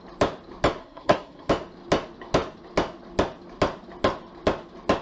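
Power hammer striking a hot steel billet in steady, evenly spaced blows, a little over two a second and about fifteen in all, stopping shortly before the end: forge-welding a San Mai billet.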